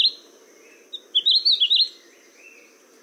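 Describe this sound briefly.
Birdsong.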